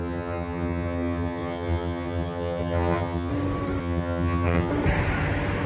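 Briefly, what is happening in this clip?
Hydraulic excavator working demolition rubble.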